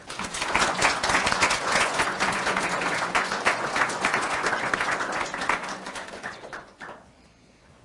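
Audience applauding: a dense round of clapping that builds up quickly, then thins out and dies away about seven seconds in.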